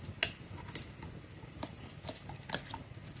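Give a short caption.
A Belgian Shepherd (Groenendael) chewing and biting a rubber Hol-ee lattice ball and its torn-off pieces: irregular clicks and crunches from his teeth on the rubber.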